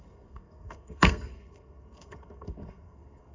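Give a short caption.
Aluminium RV storage compartment door with a newly fitted keyless compartment handle being shut and its latch tried.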